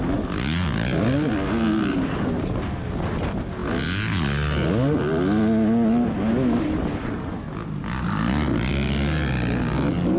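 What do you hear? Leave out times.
Suzuki RM250 two-stroke single-cylinder motocross engine under hard riding, its pitch rising and falling again and again as the throttle is opened and shut and the gears are worked.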